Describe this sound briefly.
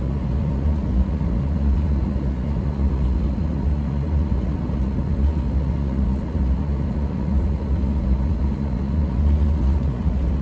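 Steady low rumble of a Boeing 737-800 heard from inside its cabin while on the ground: the CFM56 engines at idle and the cabin air supply, with faint steady whining tones above the rumble.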